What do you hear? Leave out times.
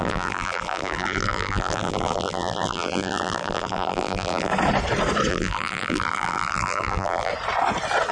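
Voodoo Zobop-e e-bike ridden over rough ground: steady rattling and knocking from the bike, with wind buffeting the microphone.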